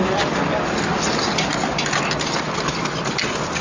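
Scattered light knocks and clicks as plastic crates and a cardboard box are set into a car trunk, over faint background voices; the sharpest click comes about three and a half seconds in.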